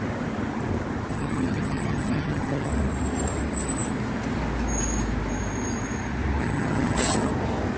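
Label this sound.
road traffic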